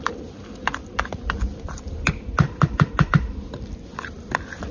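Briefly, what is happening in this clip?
Metal spoon stirring thick chili mac with melting cheese in a metal skillet, clinking and scraping against the pan with a wet squelch. Scattered clicks run throughout.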